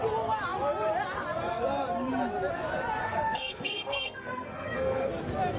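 A crowd of many people talking and calling out at once in the open street, with three short high-pitched toots a little under three and a half seconds in.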